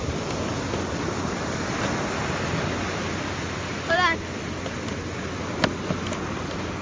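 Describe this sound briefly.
Ocean surf washing onto a beach, a steady rushing noise, with a few sharp clicks scattered through it.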